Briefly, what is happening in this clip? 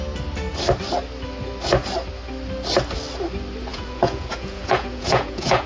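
Chef's knife chopping an onion on a cutting board.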